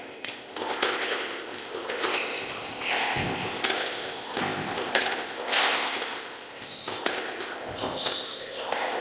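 A squash ball repeatedly struck with a racket and hitting the walls as one player knocks up alone: irregular sharp impacts, a few a second, echoing in the court.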